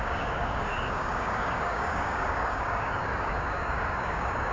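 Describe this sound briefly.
JJRC X1 brushless quadcopter flying some way off, its motors giving a steady buzz with a faint whine, over a steady rush of noise.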